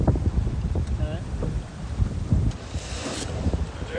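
Wind buffeting a phone's microphone on deck of a sailing yacht under way at sea, an uneven low rumble over the rush of water, with a brief hiss about three seconds in.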